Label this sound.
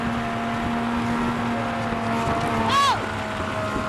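snowmobile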